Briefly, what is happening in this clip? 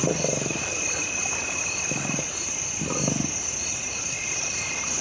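Lions growling in a few short, low bursts while feeding at a kill, over a steady high chorus of night insects.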